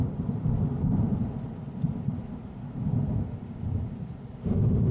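Low rolling thunder rumble, swelling louder a little under five seconds in.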